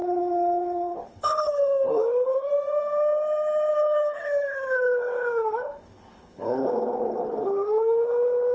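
Pembroke Welsh corgi howling in long drawn-out calls: the tail of one howl, then a long howl of about four seconds that swoops up at the start and falls away at the end, then after a short breath a third howl that starts rough and settles into a steady tone.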